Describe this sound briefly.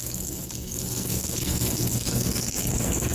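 Bacon-wrapped grilled cheese sandwich frying in a skillet, the bacon fat sizzling steadily.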